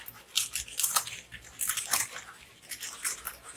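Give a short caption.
Many computer keyboards being typed on at once: a dense, fast, uneven clatter of key clicks.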